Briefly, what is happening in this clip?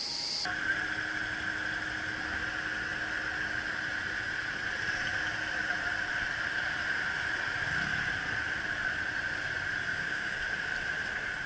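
Slow city traffic and wind noise picked up from an electric bicycle weaving between queued cars, under a steady high-pitched whine. The loudness swells a few times.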